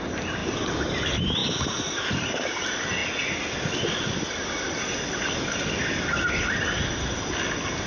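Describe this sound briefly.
Outdoor natural ambience.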